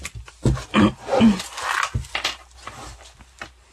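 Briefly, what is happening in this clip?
Paper rustling and crinkling as the pages of a handmade junk journal are handled and turned.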